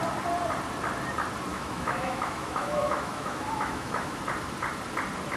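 Birds chirping: many short, irregular chirps with a few falling whistled notes over a steady open-air hiss.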